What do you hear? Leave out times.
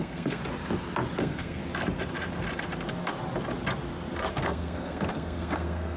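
Wide-body fender panel being handled and pressed against the car's body.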